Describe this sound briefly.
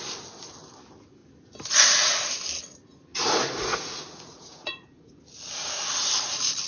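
Uncooked rice scooped from a plastic storage container and poured into a rice cooker's inner pot in several separate pours.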